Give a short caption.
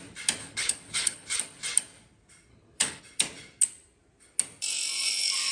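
Hammer striking a steel punch held on a motorcycle drum brake shoe clamped in a steel bench vise: about a dozen sharp metallic strikes.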